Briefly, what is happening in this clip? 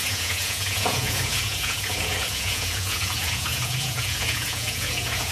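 Chicken pieces deep-frying in hot oil in a metal wok, a steady sizzle, with a few light knocks of the stirring spoon against the pan.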